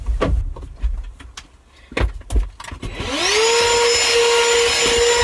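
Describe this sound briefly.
A vacuum cleaner's motor switched on and off again and again.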